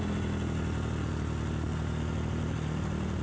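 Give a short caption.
Honda Dax's 150cc single-cylinder four-stroke engine running under way, its revs climbing and dropping back several times with throttle and gear changes.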